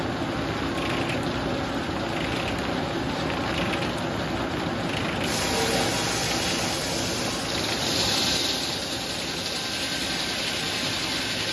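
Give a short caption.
Large circular head saw sawing a hard maple log.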